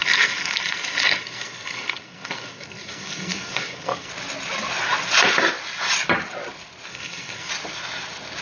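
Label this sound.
plastic bag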